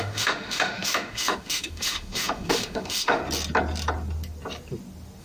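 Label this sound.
ratchet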